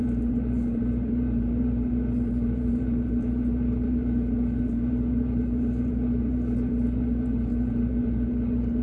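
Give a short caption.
A steady, unchanging electric hum with a strong low tone, from an appliance running.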